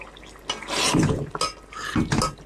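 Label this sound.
spatula and pot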